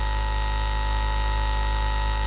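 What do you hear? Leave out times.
Steady electrical mains hum from a stage microphone and PA system: a low, unchanging buzz with a row of higher tones above it.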